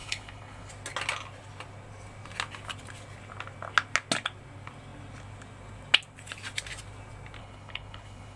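Plastic mayonnaise pouch crinkling and crackling as it is handled and squeezed into a glass bowl, with scattered sharp clicks, the loudest a quick cluster about four seconds in and another about six seconds in.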